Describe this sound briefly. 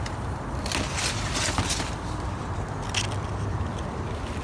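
Hand pruning shears snipping through loquat side branches.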